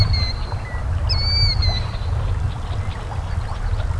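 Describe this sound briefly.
A single bird calling over and over.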